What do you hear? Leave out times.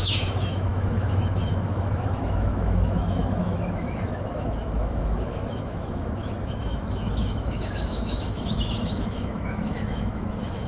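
Small birds chirping and calling again and again over a steady low hum.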